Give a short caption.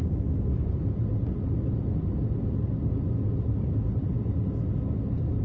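Cabin noise of an Airbus A320neo taking off and climbing out, heard from a window seat over the wing. The engines are at takeoff thrust and make a loud, steady rumble that does not let up.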